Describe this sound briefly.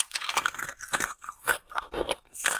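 Hard ice being bitten and chewed close to the microphone: dense, sharp crunching and cracking of a slab of frozen-together ice cubes, going on without a break.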